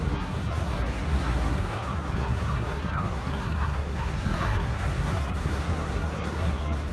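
Small waves washing onto a sandy shore, with steady wind rumble on the microphone.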